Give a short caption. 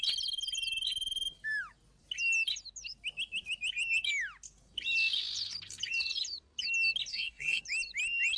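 Mixed lure recording of small songbirds (prinia, white-eye and sunbird calls) played for bird trapping: a held high whistle, rapid chirp series and short falling notes follow one another without pause.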